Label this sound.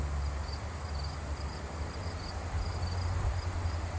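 insect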